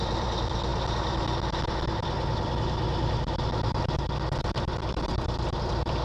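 Caterpillar diesel engine of an early-1980s Peterbilt long-nose truck running steadily under way, heard from inside the cab.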